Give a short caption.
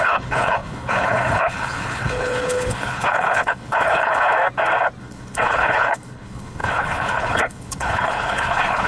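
Two-way amateur radio transmissions: thin, narrow-band radio audio cutting in and out in short bursts.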